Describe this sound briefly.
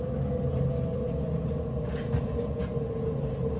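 Inside a Waratah B-set electric train carriage running: a steady low rumble from the wheels on the rails, with a motor whine that slowly falls in pitch as the train slows toward a station.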